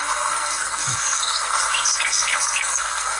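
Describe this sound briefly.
Several birds chirping.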